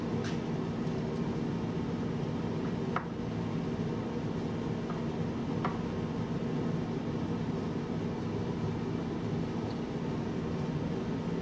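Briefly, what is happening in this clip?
Steady machine hum, like a room air conditioner running, with a low drone that holds one pitch throughout. A few light metallic clicks of a screwdriver and small parts being handled on a cast-iron carburetor body sound over it now and then.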